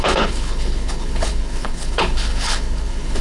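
Bench handling sounds: a few short scratches and soft taps from pencil writing on paper and the opened gauge being shifted on the table, over a steady low hum.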